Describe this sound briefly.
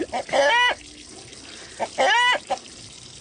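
Rooster calling: two short rising-and-falling calls.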